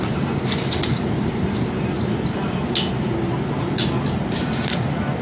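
Handling noise: about six short, sharp clicks and light taps, spread over a few seconds, above a steady low hiss, from a hand-held phone and the statue being moved close to the microphone.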